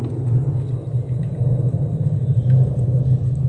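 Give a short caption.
A steel glass scraping thick, flaky freezer frost in long rasping strokes.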